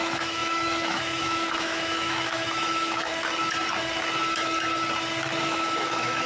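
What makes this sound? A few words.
hand mixer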